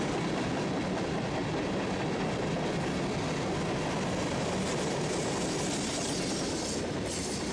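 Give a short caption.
CSX mixed manifest freight train rolling past at close range: covered hoppers and flatcars give a steady rumble with the clickety-clack of wheels over the rails.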